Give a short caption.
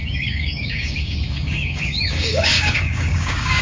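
Songbirds chirping over a low, steady outdoor rumble.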